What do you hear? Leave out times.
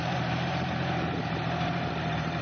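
A John Deere tractor's diesel engine working as it hauls a trolley loaded with mud through soft, dug-up ground, its pitch rising and falling several times as the throttle changes.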